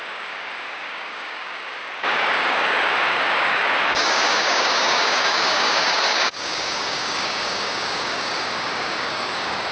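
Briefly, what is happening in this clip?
Steady hiss of a trail camera's audio over rainforest background.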